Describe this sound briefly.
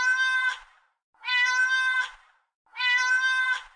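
Domestic cat meowing.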